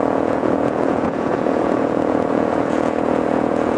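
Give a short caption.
Motorcycle engine running at a steady cruise, with wind rush over the microphone.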